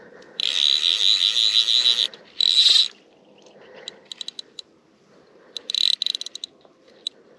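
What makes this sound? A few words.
fly reel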